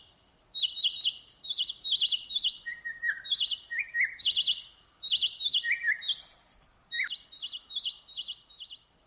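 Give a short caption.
Songbird chirping: short runs of quick, high chirps repeated over and over, now and then broken by a single note sliding downward, with a few brief pauses.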